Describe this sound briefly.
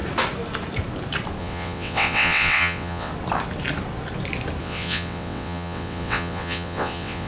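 Cooked clam shells clicking and clacking as they are pried open and handled by hand.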